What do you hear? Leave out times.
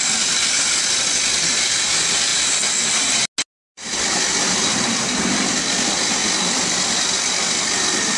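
Model railway trains running on the layout.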